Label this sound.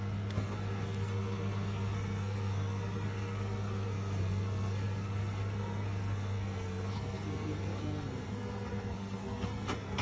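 log loader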